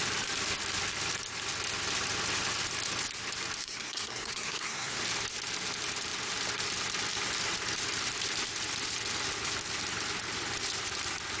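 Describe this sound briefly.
Lenar FS 254 II compact tractor's diesel engine running, heard from some way off and slowly growing fainter.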